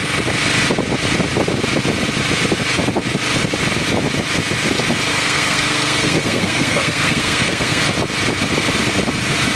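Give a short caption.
A fishing boat's engine running steadily, a loud, even mechanical din with a constant hum.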